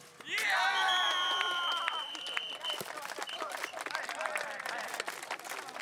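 Crowd of spectators cheering with a burst of high-pitched voices and shrieks about half a second in, one held for about two seconds, then clapping and applauding.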